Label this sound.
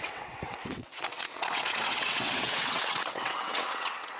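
insulation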